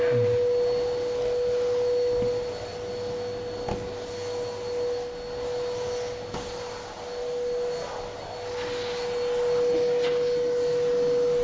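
Vacuum cleaner running with a steady whine and rush of air, its floor nozzle sucking up grit from a hard floor, with a few light knocks. About a second before the end the sound suddenly drops and the vacuum carries on more distant.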